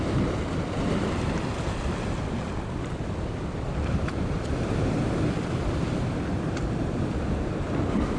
三貂角, New Taipei City - sound of the waves
Coastal, Sound of the waves
Zoom H6 MS mic+ Rode NT4